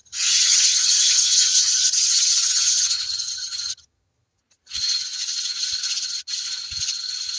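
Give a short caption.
An Apex-format sharpening stone being lapped flat in circles on a gabbro granite plate with wet abrasive grit, the rough-flattening stage.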